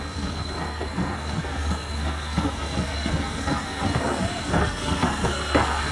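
Norfolk & Western No. 475 steam locomotive hissing steam over a steady low rumble. Sharp clicks and clanks come more often in the last few seconds.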